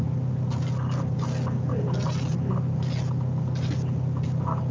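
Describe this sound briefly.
Room tone from an open microphone.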